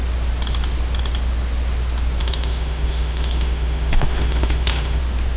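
Computer mouse buttons double-clicking: about four quick pairs of clicks a second or so apart, then a couple of duller knocks, over a steady low hum.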